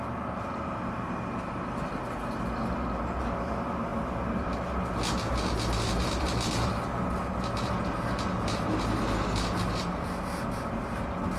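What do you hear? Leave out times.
Ride noise inside a city tram in motion: a steady hum from the drive and rolling wheels on rails.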